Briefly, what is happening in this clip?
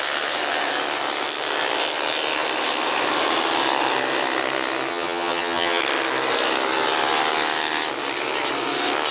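A pack of small-displacement racing motorcycles running at high revs, many engines buzzing over one another, their pitch rising and falling as the bikes pass.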